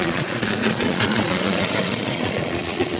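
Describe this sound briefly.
Model railway train running on the track.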